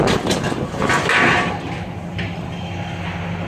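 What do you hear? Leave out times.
Scrap steel wire shelving and sheet-metal flashing clattering and clanging as it is thrown onto a scrap pile. The noise comes in several separate bursts of rattling metal, one with a brief ringing tone.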